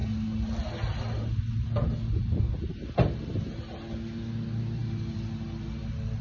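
A vehicle engine idling steadily, with a few sharp knocks and clatters over it, the loudest about three seconds in.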